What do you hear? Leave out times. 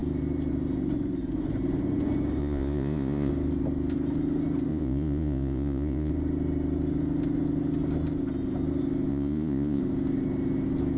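Diesel engine of a semi truck loaded with logs, heard from inside the cab, running steadily at low speed. Its pitch steps down and back up a few times.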